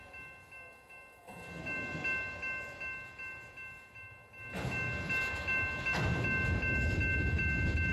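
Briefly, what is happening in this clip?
Freight train of autorack cars rolling past, its wheels rumbling and clacking on the rails.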